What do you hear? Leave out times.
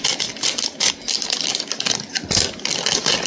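Scissors cutting open a hot steam-in plastic bag of sweet peas.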